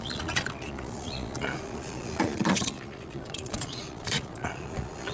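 A handful of sharp clicks and knocks as hands handle the plastic power steering reservoir and the taped siphon hose under the hood, over a steady low background noise.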